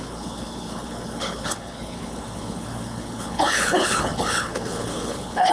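A woman coughing from cigarette smoke: a run of harsh coughs starting a little past halfway, the loudest near the end.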